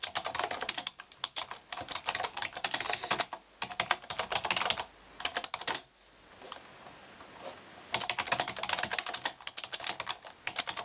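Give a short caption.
Fast typing on a computer keyboard, a dense run of key clicks heard up close, broken by a few short pauses.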